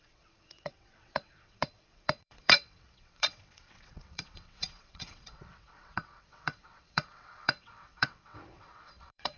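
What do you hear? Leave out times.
Large flat knife blade chopping at a thin green bamboo stalk.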